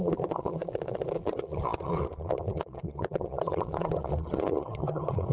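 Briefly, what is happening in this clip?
Swimming-pool water heard from underwater: a muffled, dense crackle of bubbles and churning water as a swimmer moves close by, with the high sounds cut away.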